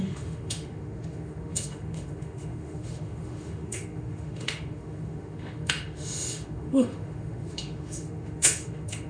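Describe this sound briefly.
A person chewing a mouthful of seafood-boil food up close.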